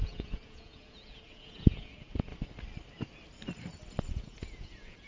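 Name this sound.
rustling vegetation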